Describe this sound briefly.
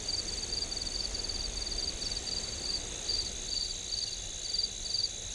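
Crickets chirping in a fast, even rhythm over a steady high-pitched insect drone.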